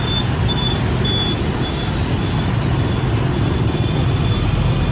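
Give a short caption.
Heavy road traffic.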